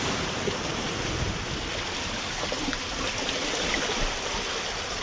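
Ocean surf washing against the rocks of a jetty, with gusts of wind buffeting the microphone.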